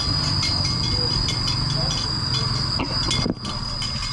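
Motorbike engine running and fading as it moves off. Two sharp knocks half a second apart, about three seconds in, are the loudest sounds.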